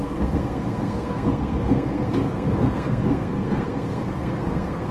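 JR East E231 series 1000 commuter train rolling slowly into a station platform, heard from inside the car: a low rumble of wheels on rail, a steady faint high tone and a few light clicks.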